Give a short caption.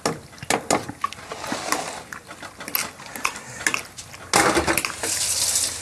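Cutlery and dishes clinking and tapping on a kitchen counter as food is mixed in a bowl.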